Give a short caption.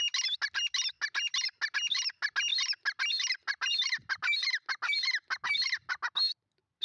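Grey francolin calling loudly.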